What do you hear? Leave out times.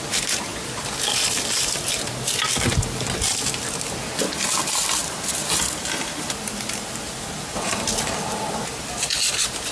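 Close-up handling of glass jars: plastic wrap crinkling over the jar mouths, metal screw-top lids clicking on, and scattered light taps and rustles.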